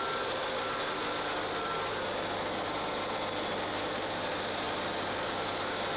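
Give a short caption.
Running equipment in the machine room of a series 461 electric locomotive: a steady, loud mechanical whir with a constant high whine.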